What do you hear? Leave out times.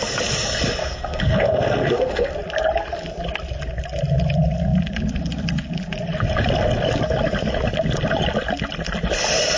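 Scuba diver breathing through a regulator underwater.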